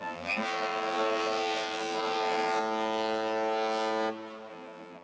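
Boat horn sounding one long steady blast of about four seconds, then cutting off and dying away over about a second.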